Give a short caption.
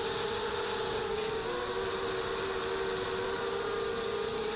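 ZMR250 racing quadcopter's RCTimer 2300KV brushless motors spinning 5x4 propellers in flight, a steady whine whose pitch wavers slightly up and down.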